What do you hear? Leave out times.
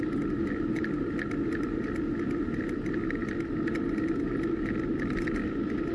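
Steady rushing noise of a road bike in motion, wind and tyre noise picked up by the bike's camera.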